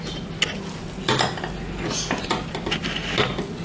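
Metal spoon scooping thick mousse and knocking against glassware: several light clinks with soft scraping between them.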